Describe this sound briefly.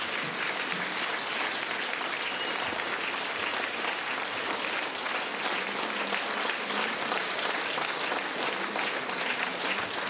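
Long, steady applause from many people clapping.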